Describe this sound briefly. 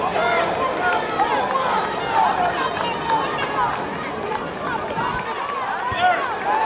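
A crowd of spectators at a track meet: many overlapping voices talking and calling out at once.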